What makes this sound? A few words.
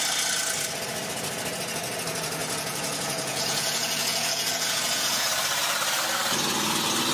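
truck engine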